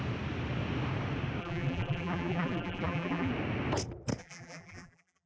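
Onboard-camera sound of a Mini Drak FPV flying wing in flight: a steady rush of wind and motor noise. About three and a half seconds in, a quick series of sharp knocks follows as the wing touches down and skids over the snow, and then the sound cuts off.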